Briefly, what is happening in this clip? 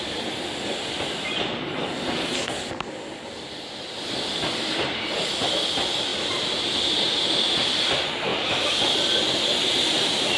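An LNER High Speed Train's Mark 3 coaches rolling past at the platform, with wheel and rail noise and a steady high hiss.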